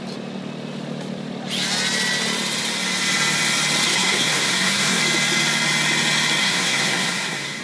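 Corded electric drill with a mixing paddle spinning up about a second in with a rising whine, then running steadily as it mixes grout in a bucket, dying away near the end.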